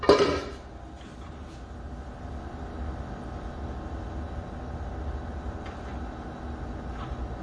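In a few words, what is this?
spoon and bowl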